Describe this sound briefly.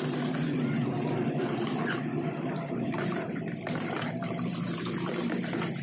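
Water running and splashing while a dog is washed and rubbed by hand, with small clicks and knocks.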